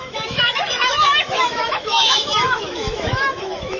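A group of children chattering, high-pitched young voices talking over one another.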